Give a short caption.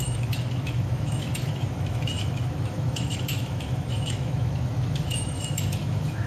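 Steady low machine hum in a working bakery.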